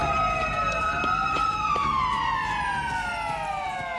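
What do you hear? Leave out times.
Several emergency-vehicle sirens wail at once, their pitches sweeping slowly up and down and crossing over one another, growing gradually fainter.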